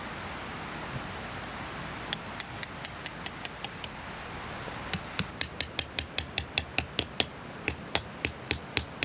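A hammer driving a tent peg into hard ground: sharp ringing strikes, a quick run of about seven, a brief pause, then a longer run at about three strikes a second that stops shortly before the end.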